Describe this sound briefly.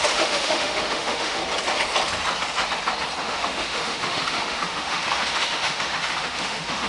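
Steam locomotive working hard as it hauls a long train of loaded sugar-cane wagons: a rapid run of exhaust beats over the rattle and clatter of the wagons on the track.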